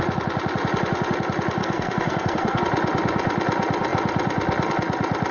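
Small lawnmower engine idling fairly well while still cold, with an even beat of about ten firing pulses a second, as the idle speed screw on its new carburettor is being turned down.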